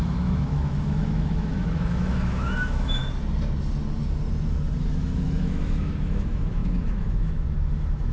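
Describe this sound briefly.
Car engine and tyre rumble heard from inside the cabin. The car pulls away and gathers speed.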